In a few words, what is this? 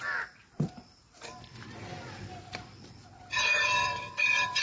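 milking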